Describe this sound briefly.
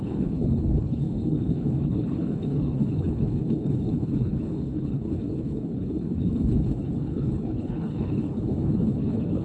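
Steady low rumble of a car driving along a road, its engine and tyre noise heard from inside the moving car.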